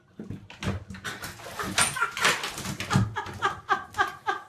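A black cat tumbling into a bathtub: a noisy burst of scrambling and splashing, then a fast run of short high cries, about four a second, each falling in pitch.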